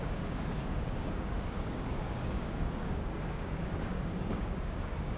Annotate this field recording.
La mer et quelques oiseaux. ambience vide. Sea and somes birds.Quiet soundscape. April 2019.